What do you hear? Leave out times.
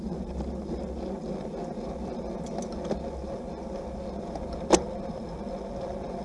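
Steady rolling noise and wind from a racing bicycle riding fast on asphalt in a bunch, heard through a camera mounted on the bike.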